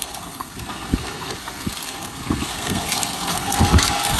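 Strong thunderstorm wind, gusting at about 45–50 mph, buffeting the microphone in irregular low thumps, the loudest about four seconds in. A short steady high tone sounds near the end.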